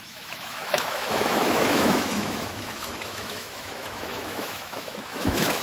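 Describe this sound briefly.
Water splashing and sloshing as a mountain bike and its rider push through deep floodwater on a trail, swelling and fading in several surges.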